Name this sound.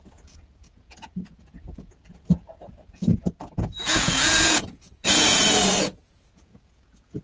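cordless drill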